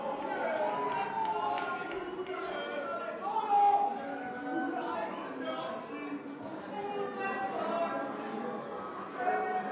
Loud party, drunk crowd
Party, chatter, cheer, club, crowd, drunk, loud, people, shout, walla